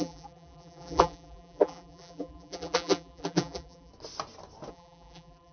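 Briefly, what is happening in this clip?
Irregular clicks, knocks and short rustles of trading-card boxes and packaging being handled on a table.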